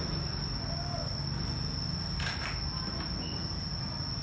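A steady high-pitched whine over a low hum, with a faint click about two and a half seconds in as the laptop's LCD panel is handled.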